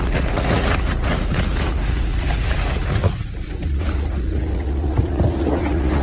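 Plastic grocery bags rustling and crackling as they are handled on a car's back seat, with wind buffeting the microphone in the second half.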